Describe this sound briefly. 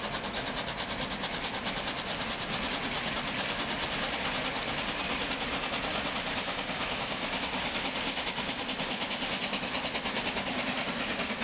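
Two LMS Black Five 4-6-0 steam locomotives, 45407 and 44871, double-heading toward the listener, their exhaust beats a rapid, even chuffing that grows louder.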